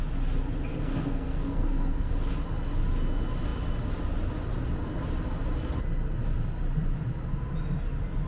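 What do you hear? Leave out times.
St. Louis MetroLink light-rail car running between stations, heard from inside the car: a steady low rumble of wheels on track, with faint high tones coming and going.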